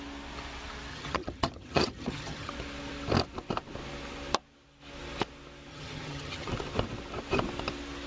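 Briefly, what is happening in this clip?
Steady hum of a shop fan, with scattered light clicks and taps from small carburetor parts being handled on a workbench.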